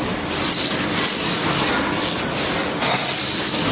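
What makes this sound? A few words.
spring machine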